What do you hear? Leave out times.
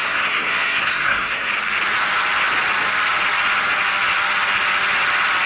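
DJI F550 hexacopter's six electric motors and propellers whirring steadily in flight, heard from a camera mounted on the drone.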